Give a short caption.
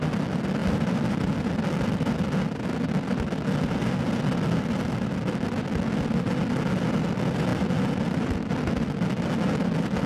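Dense fireworks barrage: aerial shells and mines bursting in such quick succession that the bangs run together into a continuous rumble, with crackle on top.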